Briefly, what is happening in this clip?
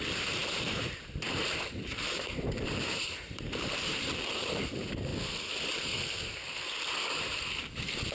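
Telemark skis scraping and hissing over snow through a run of turns, the noise swelling and easing with each turn.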